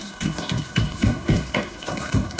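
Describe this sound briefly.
A series of light knocks and clatters.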